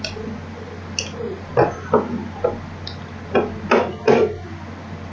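Computer mouse clicks: about nine faint, short clicks at irregular spacing, as connectors are drawn in traffic-simulation software.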